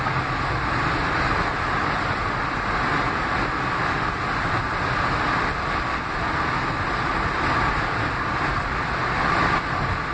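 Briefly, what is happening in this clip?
Steady road noise of a car travelling at highway speed, heard from inside the cabin.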